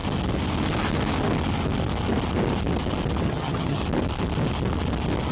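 A motorcycle running at steady road speed, its engine buried under heavy wind rushing over the microphone.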